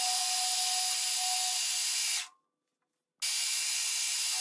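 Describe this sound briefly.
Milling machine spindle running with an end mill cutting a groove in a metal cam part held in a vise: a steady hiss with a steady whine.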